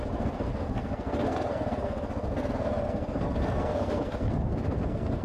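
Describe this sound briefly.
Kawasaki KLR650's single-cylinder engine running as the bike rides a rocky dirt trail, with wind buffeting the helmet-mounted microphone and frequent short knocks from the rough ground.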